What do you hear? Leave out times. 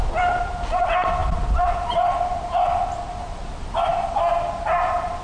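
Beagles baying while running rabbits.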